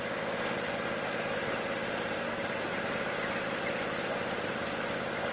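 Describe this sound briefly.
Small river motor cruiser's engine running at low speed as it passes: a faint, steady hum that does not rise or fall.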